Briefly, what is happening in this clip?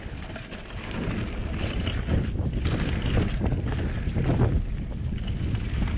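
Mountain bike rolling fast down a dirt trail: wind rushing over the microphone and tyres on the dirt, with frequent knocks and rattles of the bike over bumps.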